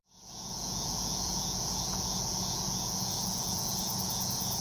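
Steady chorus of crickets trilling, fading in after a moment of silence and holding evenly.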